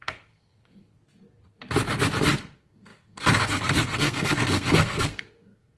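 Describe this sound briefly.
Carrot being grated on a stainless steel box grater.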